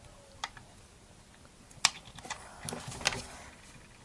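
A few small, sharp clicks and taps of tweezers and a steel fusee chain being handled and laid down on the work surface, the loudest about halfway through, followed by a short cluster of lighter taps and handling noise.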